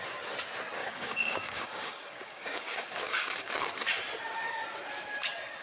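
Large boal catfish being cut crosswise on a boti blade: a run of short scraping, crunching strokes as the blade goes through the body near the tail, followed by a single sharp click about five seconds in.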